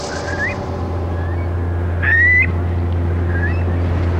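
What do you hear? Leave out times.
Wild birds calling: scattered short whistled calls, most rising in pitch.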